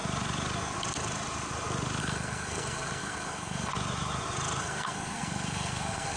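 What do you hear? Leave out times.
Long-haired calico cat purring steadily.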